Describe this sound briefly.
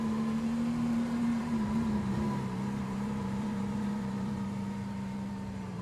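Lamborghini Sián FKP 37's naturally aspirated V12 running stationary at idle.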